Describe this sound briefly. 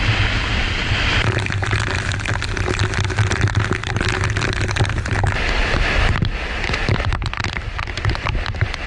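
Heavy squall rain pelting the sailboat's deck and the camera, a dense patter of drops, over a low rumble of wind on the microphone.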